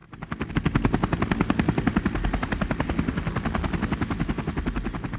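Helicopter rotor blades chopping, fading in about a quarter second in, then a rapid, even pulse with a faint steady high whine above it.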